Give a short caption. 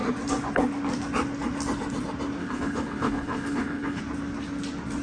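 Dog panting in quick, even breaths.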